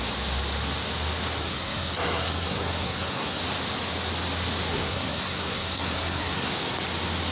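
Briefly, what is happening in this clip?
A steady hiss of background noise, broken by a few brief knocks and clicks and two short drop-outs.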